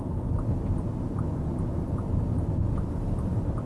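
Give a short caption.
Steady low rumble of road and engine noise inside the cabin of a Bentley Bentayga cruising on a highway.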